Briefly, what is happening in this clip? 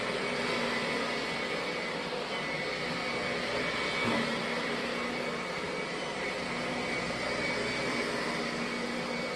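Kirby upright vacuum cleaner running smoothly, a steady motor hum with a faint high whistle.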